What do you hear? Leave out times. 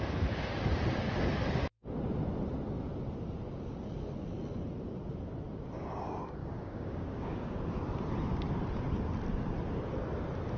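Wind buffeting the microphone over the rush of breaking surf, as a steady noisy wash.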